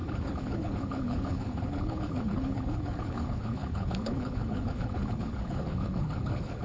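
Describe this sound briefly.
Small boat's motor idling steadily, a low rumble whose pitch wanders slowly up and down.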